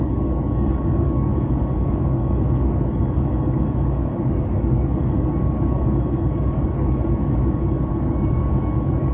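Boeing 737 MAX cabin noise in cruise: a steady rush of engine and airflow noise, heaviest in the low end, with a faint steady whine above it.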